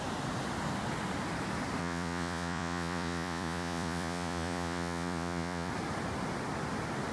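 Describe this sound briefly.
Heavy surf, waves of about 1.2 to 1.5 metres breaking continuously on a sandy beach: a steady, unbroken rush of wave noise.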